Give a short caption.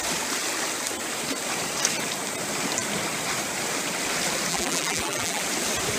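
Steady, soft wash of sea waves at a breakwater, with a few faint clicks.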